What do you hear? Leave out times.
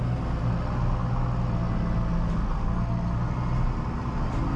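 John Deere 6930 tractor's six-cylinder diesel engine running steadily while pulling a cultivator.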